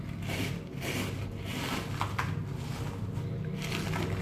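Plastic cling film rustling and crinkling faintly as hands peel it back, with two light clicks a little over two seconds in.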